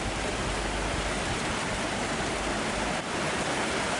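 Heavy rain pouring down, a steady loud hiss.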